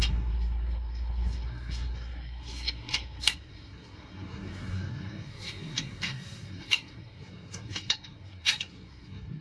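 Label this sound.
metal parts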